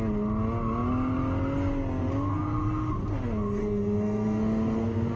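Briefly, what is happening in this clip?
Race car driven hard on track.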